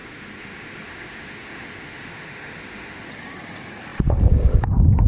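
Shallow river flowing over rocks, a steady rush of water. About four seconds in it turns suddenly to a much louder, muffled low rumble and gurgling, heard with the microphone underwater.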